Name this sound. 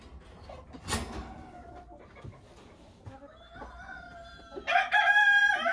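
rooster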